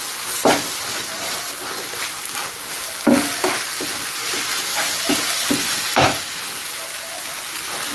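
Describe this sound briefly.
Wooden spatula stirring and scraping thick psyllium husk halwa around a non-stick frying pan, over a steady low sizzle as the halwa cooks down and thickens. Several sharp knocks of the spatula against the pan stand out.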